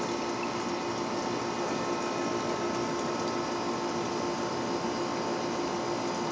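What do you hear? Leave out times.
Aquarium filter running: a steady hum with water trickling and splashing from its outflow.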